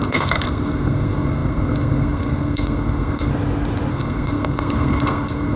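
Pliers snapping small pieces of broken glass off a cracked camera LCD screen: one sharp loud snap about half a second in, then a few fainter clicks.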